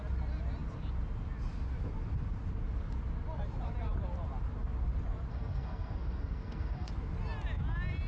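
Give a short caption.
Indistinct distant voices calling out across an open field over a steady low rumble of outdoor background noise, with a few faint knocks.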